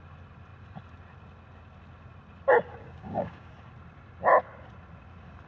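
Dogs barking while play-wrestling: two short, sharp barks about two seconds apart, the first followed half a second later by a softer, lower bark.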